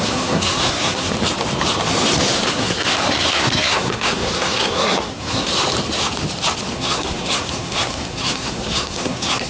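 Irregular small clicks, scrapes and rustling of hands and tools at work fastening the screws and nuts of a trailer-hitch electrical socket, busier in the first half and sparser after about five seconds.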